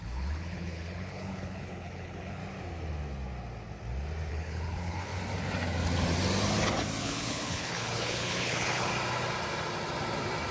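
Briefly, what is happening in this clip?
Off-road 4x4 engine revving up and dropping back again and again, about a dozen times, as the vehicle tries to climb an obstacle under load.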